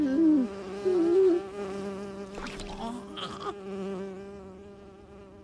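Steady insect-like buzzing drone with a slightly wavering pitch, fading a little toward the end. A wobbling higher sound rides over it in the first second and a half, and there are a couple of short scratchy bursts around the middle.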